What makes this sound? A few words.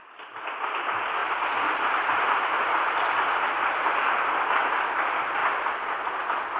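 applause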